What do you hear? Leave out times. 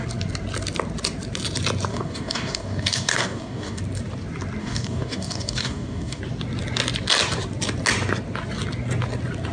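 Crinkling and rustling of a foil-lined insulated pouch and plastic being handled.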